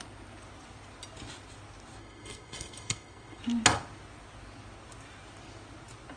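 A kitchen knife clicking and scraping against a ceramic plate while peeling the charred skin off a grilled eggplant: a few light clicks, the loudest about three and a half seconds in, over a faint steady hum.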